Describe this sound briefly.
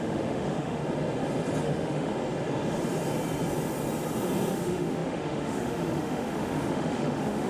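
Meitetsu red-and-white limited-express electric train pulling out of an underground platform: a steady rumble of wheels on rail with clickety-clack.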